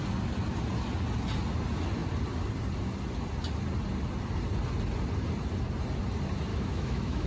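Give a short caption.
Steady low rumble and rush of an Indian Railways goods train's covered box wagons running past close alongside, heard from a train window.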